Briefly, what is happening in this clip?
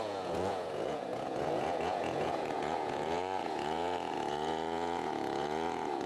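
Petrol two-stroke chainsaw cutting into a large tree trunk, the engine running at high revs with its pitch wavering under the load of the cut.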